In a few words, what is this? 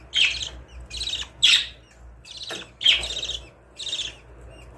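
budgie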